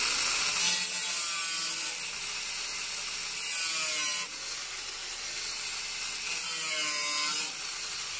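Angle grinder with a cut-off disc slicing through the car's sheet-steel rear back plate, the high hiss of the cut swelling and easing several times as the disc bites in and lets off.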